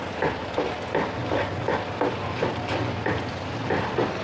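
Wooden spoon knocking and scraping against a nonstick wok, about three strokes a second, as chopped vegetables are stir-fried over high heat, with a steady sizzle underneath.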